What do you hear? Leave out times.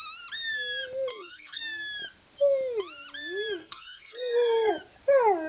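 A dog squeezing a squeaky ball in its mouth, the toy squeaking in quick, very high-pitched runs.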